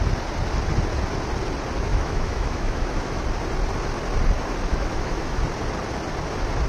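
Steady rush of a river in spate running over rocks, with wind rumbling on the microphone.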